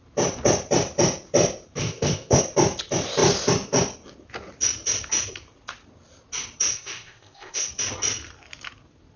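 Close-miked chewing of a mouthful of noodles, about three chews a second at first, then slower and more scattered toward the end.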